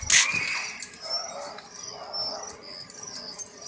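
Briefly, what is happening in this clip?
A dog making a few short sounds while held by its collar.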